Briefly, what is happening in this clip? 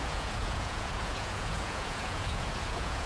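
Steady rain falling: an even hiss with a low rumble beneath it.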